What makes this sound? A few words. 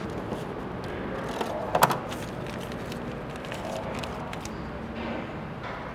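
cordless drill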